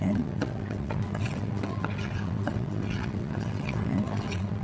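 A metal fork stirring flour and chili powder on a ceramic plate, with irregular clinks and scrapes of the fork against the plate, over a steady low hum.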